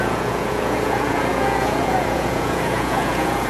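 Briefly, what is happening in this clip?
A steady low engine drone under indistinct voices of people in a street crowd.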